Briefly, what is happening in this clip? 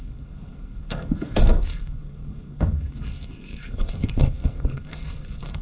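Handle, latch and panels of a multi-panel bi-fold glass door being worked by hand: a string of clunks and knocks.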